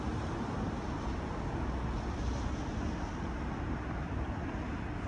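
Steady city traffic noise: a continuous low rumble of road vehicles, with no single event standing out.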